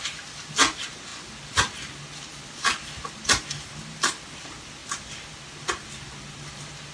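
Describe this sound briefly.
Kitchen knife chopping green onions on a wooden cutting board.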